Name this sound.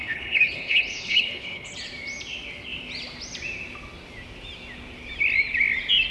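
songbird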